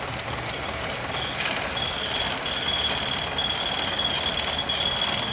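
British Rail Class 121 diesel railcar running along the line, heard from inside the passenger saloon: a steady mix of engine and wheel-on-rail noise. A thin, high whine joins in about a second in and holds on.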